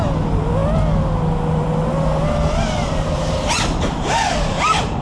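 FPV quadcopter's electric motors and propellers whining, the pitch rising and falling with the throttle over a low rumble. Two sharp throttle punches near the end send the whine briefly sweeping up in pitch as the quad flips.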